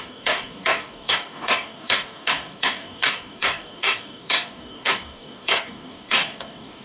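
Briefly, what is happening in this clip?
Hand hammer striking a red-hot steel joint clamped in a vise, seating the part onto its tenon for a shrink fit.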